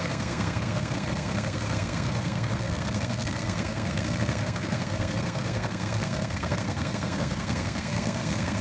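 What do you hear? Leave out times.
Four nitro-burning drag racing cars at the starting line, their engines running with a loud, steady rumble.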